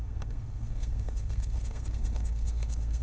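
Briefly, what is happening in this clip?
Small tools and laptop parts being handled on the bench: scattered light clicks, taps and scrapes, in clusters, over a steady low rumble.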